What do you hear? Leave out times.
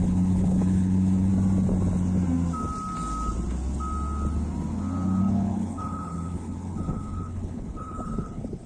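Caterpillar 950 wheel loader's diesel engine running loud under load as the bucket is driven into a pile of dirt.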